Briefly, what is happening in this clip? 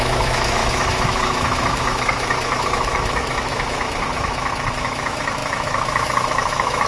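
Scania R500 truck's diesel engine idling steadily, heard close up.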